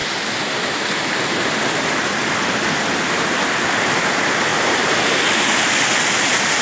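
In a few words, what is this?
waterfall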